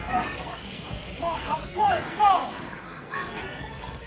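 Several people shouting short calls, with a couple of loud yells about two seconds in, over the general noise of a crowded room.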